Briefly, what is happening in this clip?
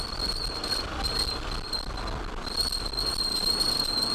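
Motor traffic in a narrow street, heard close up.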